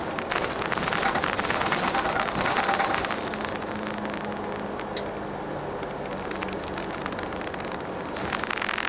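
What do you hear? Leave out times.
Airport limousine bus on the move, heard from inside the cabin: engine drone and road noise with a constant light rattling and clicking of cabin fittings.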